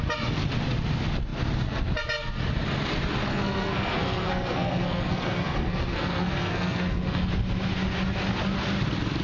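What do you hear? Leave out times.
Road traffic and wind rumbling on the microphone.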